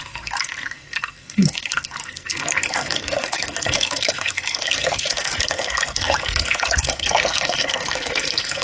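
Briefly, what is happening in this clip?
Wet apple mash for homemade apple vinegar being squeezed by hand in a plastic mesh strainer, with liquid splashing and dripping through into the tub below.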